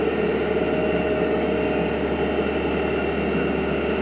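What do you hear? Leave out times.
A dive boat's engine running steadily as the boat motors along, a constant drone with a few fixed tones.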